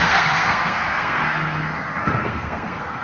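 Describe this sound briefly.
Highway traffic passing close by, over a steady low engine hum.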